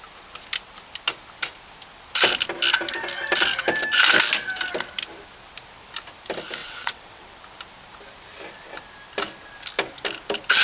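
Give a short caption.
Hand work on a residential breaker panel: scattered clicks, taps and metallic clatter of breakers, wires and tools, busiest in the first two-thirds.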